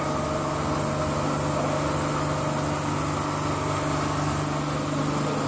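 Automatic carpet washing machine running: a steady machine hum with an even hiss over it.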